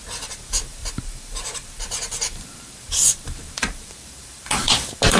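Pen writing on a sticky note: faint, quick scratching strokes, with a few louder sharp strokes near the end.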